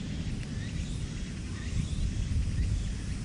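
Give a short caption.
Outdoor ambience: a steady low wind rumble on the microphone, with faint short bird chirps now and then.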